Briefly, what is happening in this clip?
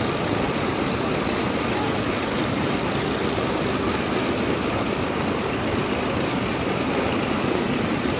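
Grumman F8F Bearcat's Pratt & Whitney R-2800 radial engine and propeller running steadily and loud on the ground.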